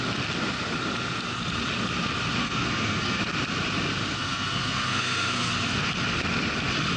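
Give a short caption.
Wind rushing over a motorcycle-mounted camera at road speed, with the motorcycle's engine running faintly underneath.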